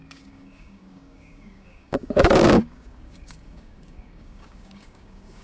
i was sitting with andreas and udo in front of radio aporee while a freak comes along the street, looks at the recording device and kicks against it
the city, the country & me: april 27, 2009
Berlin, Germany